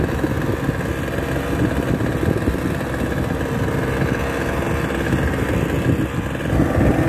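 Steady, unchanging drone of a small engine running aboard a fishing boat.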